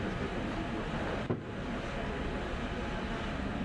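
Indistinct murmur of a crowd talking in a large, echoing hall, over a steady low rumble, with a brief click about one and a half seconds in.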